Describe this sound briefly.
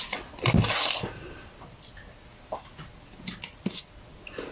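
Double-sided tape and paper being handled: bursts of rustling, scraping and tearing come in four spells with quiet gaps between, and a few sharp clicks fall among them.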